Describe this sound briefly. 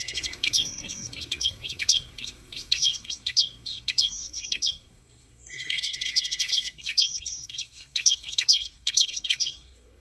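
Bar-winged prinia (ciblek) singing: repeated bursts of fast, high chirps with short pauses between them. Several bursts open with a short lower note.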